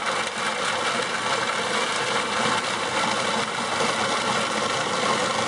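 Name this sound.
food processor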